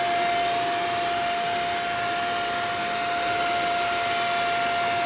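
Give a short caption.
Shark upright vacuum cleaner running steadily while being pushed over carpet. Its motor makes a constant whine over the rush of airflow.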